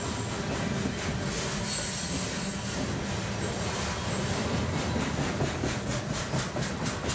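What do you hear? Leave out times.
Freight train of flatcars loaded with trash containers rolling past close by: a steady rumble of steel wheels on rail, with rapid clicks as the wheels cross rail joints.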